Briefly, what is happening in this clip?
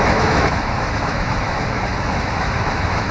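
Sugarcane harvester at work in the field: a steady, dense rushing noise of machinery with no clear engine note.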